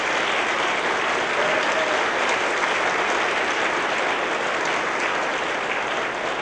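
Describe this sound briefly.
Audience applauding.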